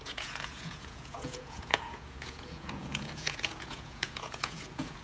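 Paper pages of an induction cooker's instruction manual being leafed through: rustling and crinkling, with a few sharp clicks, one about one and a half seconds in and several more from the middle on.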